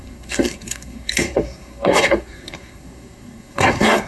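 A kitchen knife cutting the fins off a whole fish on a wooden cutting board: a series of sharp cuts and knocks of the blade against the board, the loudest about two seconds in, with a quick cluster near the end.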